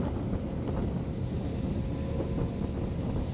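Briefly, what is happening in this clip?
Small fishing boat's engine running steadily under way, a constant loud rumble.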